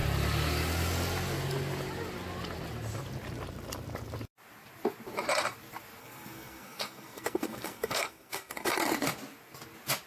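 A low steady rumble with a hum. After a cut about four seconds in, it gives way to irregular clinks and knocks as raw beef marrow bones and meat are handled in a steel pot.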